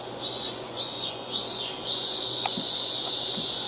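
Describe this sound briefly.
Insects chirping.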